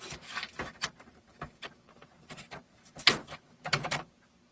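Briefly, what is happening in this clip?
Handling noise.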